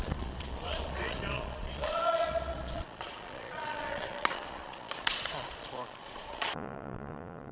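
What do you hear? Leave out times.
Inline roller hockey heard from a helmet-mounted camera: the low rumble of skate wheels rolling on the rink floor, broken by many sharp clacks of sticks and the puck, with players shouting at times.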